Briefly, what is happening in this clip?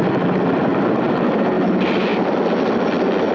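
Helicopter hovering close by, its rotor and engine running loudly and steadily.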